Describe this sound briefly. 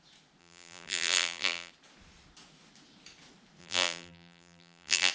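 Metal hand tools and small steel bicycle parts clinking and clanking as they are handled during work on a kids' bike's rear hub.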